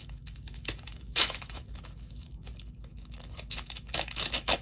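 Crinkly plastic wrapper being torn open and crumpled by hand, an irregular run of sharp crackles, loudest about one and a half seconds in and again in a quick cluster near the end.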